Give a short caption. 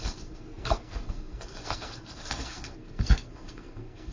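Hands handling a box of trading card packs and the packs themselves on a tabletop: scattered knocks and taps as the box and packs are moved and set down.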